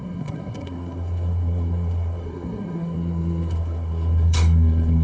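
A steady low hum that swells and fades, stopping abruptly near the end, with a single sharp clink of a utensil on cookware about four seconds in.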